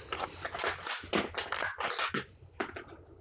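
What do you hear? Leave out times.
Metallic clicks and clacks of an AR-15 rifle being handled to set up a malfunction drill: magazine released, charging handle racked to clear the chamber, magazine seated again.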